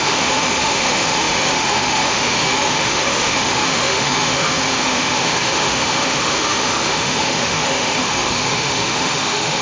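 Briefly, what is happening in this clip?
Band sawmill running, its blade ripping lengthwise through a large log as the carriage carries the log past; a steady, even noise.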